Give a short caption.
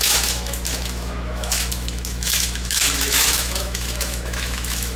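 Foil trading-card pack wrappers crinkling and tearing as packs are ripped open by hand, in short irregular crackles over a steady low hum.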